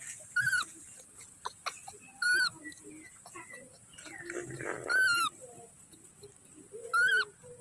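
Infant macaque giving four short, high, squeaky calls about two seconds apart, each rising briefly and then falling in pitch.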